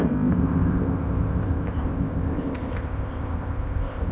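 Steady low outdoor rumble with no distinct event, with a couple of faint clicks about two and a half seconds in.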